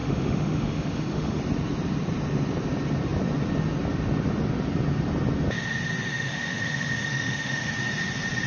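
Steady aircraft engine noise on a flightline: a low rumble with a faint high tone. About five and a half seconds in it switches suddenly to a thinner sound carrying a steady high whine.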